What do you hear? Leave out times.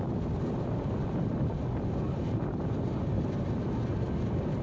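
Steady wind rushing over the microphone, mixed with the low rumble of a moving vehicle.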